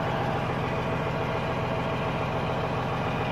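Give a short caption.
Volvo semi-truck's diesel engine idling steadily.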